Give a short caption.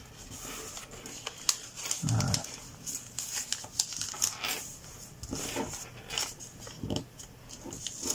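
Thin kami origami paper (15 cm, 53 g/m²) faintly rustling and crinkling in many quick crackles as it is folded and its creases pressed flat by fingers.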